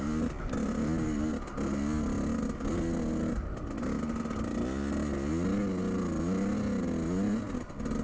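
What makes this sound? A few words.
dirt bike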